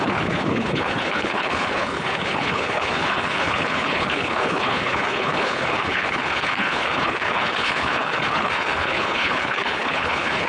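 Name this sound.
bicycle tyres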